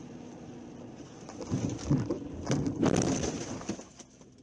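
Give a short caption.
Car driving on a wet road, steady cabin and tyre noise.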